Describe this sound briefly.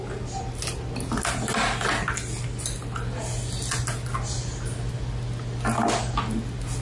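Fingers picking apart fried fish and handling the plate and foam sauce bowls: faint clicks and rustles.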